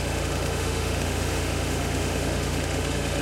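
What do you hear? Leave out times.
Engine of an old Vermeer stump grinder running steadily.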